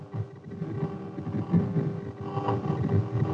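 AN/TPS-25 ground surveillance radar's Doppler audio return played through its speaker: an uneven, fluttering rumble over a steady hum. It is the characteristic return of light wheeled vehicles moving on a road.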